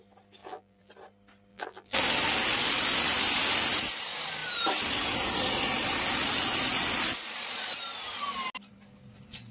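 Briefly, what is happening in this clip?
Stick arc welding on steel, the arc crackling and sputtering in short runs broken by pauses.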